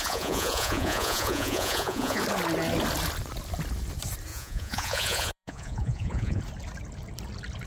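Shallow water splashing and lapping around a small sailboat, with wind on the microphone. After a short dropout about five and a half seconds in, there is quieter, low wind and water noise.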